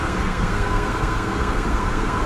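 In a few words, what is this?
machine hum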